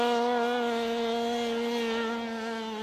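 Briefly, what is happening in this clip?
Four 85cc speedway motorcycles starting a heat and racing.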